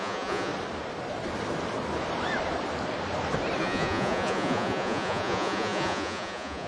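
Indian Ocean surf washing steadily onto a sandy beach, with wind on the microphone and a few faint, distant voices from bathers now and then.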